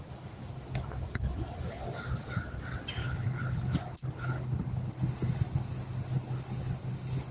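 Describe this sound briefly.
Black-capped chickadee calls.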